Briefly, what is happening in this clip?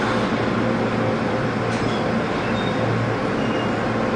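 Tunnel car wash running: a steady wash of water spray and spinning friction brushes over a constant machine hum from its motors and pumps, with a few short knocks as the brushes and cloth strips hit the vehicle.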